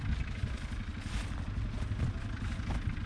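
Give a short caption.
JCB Fastrac 4220's 6.6-litre six-cylinder diesel engine running steadily, with gusts of wind buffeting the microphone.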